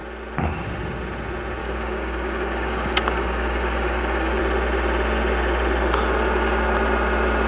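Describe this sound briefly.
Steady mechanical hum with a low electrical buzz underneath, slowly growing louder.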